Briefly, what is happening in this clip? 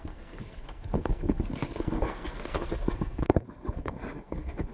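Irregular knocks, bumps and clatter on a metal boat's deck and hull as a caught golden dorado is handled out of the landing net.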